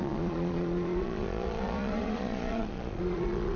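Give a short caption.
Opel Corsa's C20XE 2.0-litre 16-valve four-cylinder engine heard from inside the cabin, pulling hard at high revs; its pitch climbs under full throttle and drops sharply at several gear changes and lifts off the throttle.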